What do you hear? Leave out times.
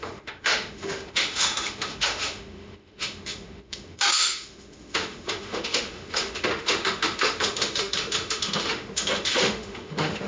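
Irregular metallic clinks, taps and rattles as a microwave oven's magnetron is worked loose and lifted out of its sheet-metal cabinet.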